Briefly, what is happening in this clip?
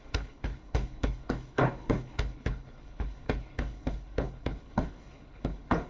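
Coriander roots being pounded to release their aroma.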